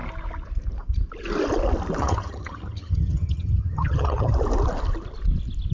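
Water sloshing and lapping against the side of an inflatable kayak in two bursts, about one and three and a half seconds in, over a low wind rumble on the microphone.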